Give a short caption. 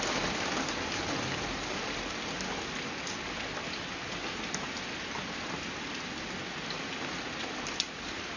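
Steady rain falling, with scattered sharp ticks of single drops.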